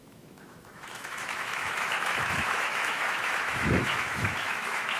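Audience applause that starts about a second in, swells quickly and holds, with a few dull low thumps partway through.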